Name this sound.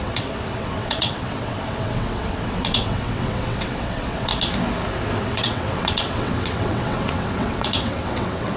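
computer clicks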